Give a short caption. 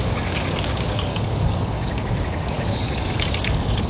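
Outdoor ambience: a steady low background rumble with a few faint, short bird chirps and some light clicks.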